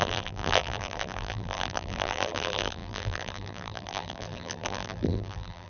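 Foil snack packet crinkling and crackling as it is torn open and handled, densest in the first three seconds and sparser after. A low thump comes a little past five seconds.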